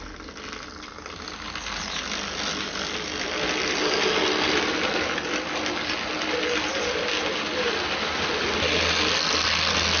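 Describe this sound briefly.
00 gauge model train running on its track: the tank locomotive's motor whirring and the wheels rattling on the rails. It grows steadily louder as the train passes close by.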